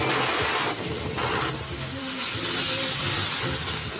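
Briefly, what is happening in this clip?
Ground fountain firework spraying sparks with a steady hiss.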